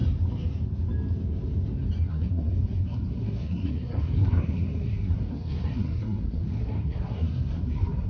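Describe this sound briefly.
Vienna tram running steadily, heard from inside the passenger car: a continuous low rumble of the car and its wheels on the rails.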